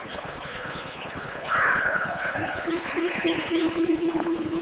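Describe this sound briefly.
Birds calling at intervals: short runs of pulsed low calls and some higher calls.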